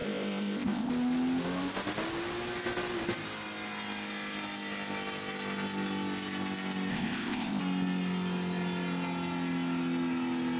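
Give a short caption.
Twin-turbo Porsche 911 Turbo flat-six running hard on a chassis dyno. The engine note climbs slowly through a long pull.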